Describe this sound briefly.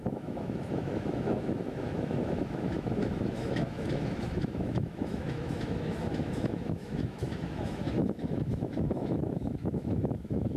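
Wind buffeting a camcorder's built-in microphone on an open ship deck: a steady, loud rumble that flutters and gusts without a break.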